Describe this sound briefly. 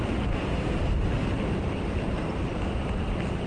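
Steady outdoor ambience: a continuous low rumble and hiss with no distinct events.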